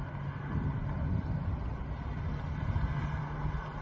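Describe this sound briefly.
Road traffic: a steady rumble of engines and tyres with a low hum.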